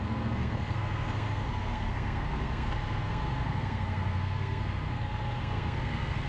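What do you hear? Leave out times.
Yamaha Ténéré 700's parallel-twin engine running on the move.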